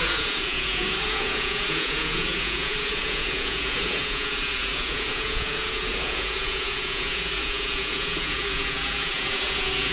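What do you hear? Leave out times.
Mini quadcopter's propellers buzzing steadily in flight, a high hiss with a faint tone that wavers slightly in pitch.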